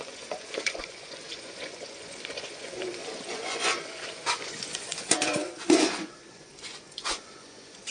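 Chicken soup boiling hard in an open metal pot, stirred and scraped with a wooden spoon, with light clicks. About five seconds in come a few louder metallic clanks with a short ring, the pot lid going back on.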